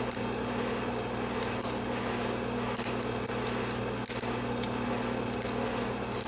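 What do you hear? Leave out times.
Lock pick working the pin stack of an LSDA brass padlock held under tension, making small irregular metallic clicks and ticks.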